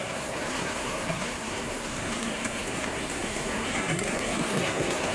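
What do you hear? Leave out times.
HO-scale IHC/Mehano 4-8-2 Mountain model steam locomotive and its passenger cars running along the track, a faint steady rolling rattle of wheels on rails.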